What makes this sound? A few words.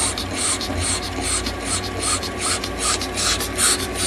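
dog panting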